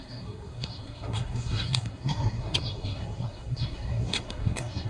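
Eating mouth sounds close to the microphone: irregular wet clicks and smacks of chewing on rice and stir-fried snow peas with chicken, over a low steady hum.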